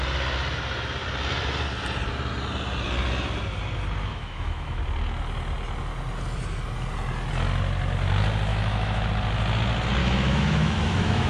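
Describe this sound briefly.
Hydrema 912 articulated dump truck's diesel engine running as the truck drives through snow.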